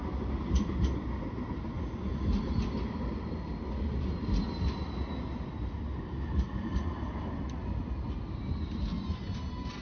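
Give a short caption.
Alstom Citadis X05 light rail tram running close past and slowing into a stop: a steady rumble of steel wheels on rail, with a whine that slides down in pitch and scattered sharp clicks.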